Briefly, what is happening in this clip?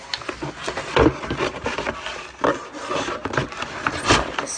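Game pieces, cards and cardboard parts being handled and packed back into a cardboard box: scattered knocks, clatter and rustling.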